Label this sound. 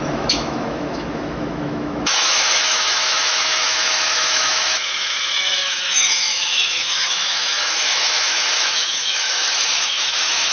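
angle grinder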